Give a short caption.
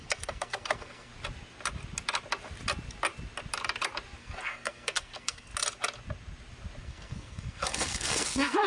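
Irregular light metallic clicking and clinking of hand tools and small parts being handled, just after a roadside motorcycle repair.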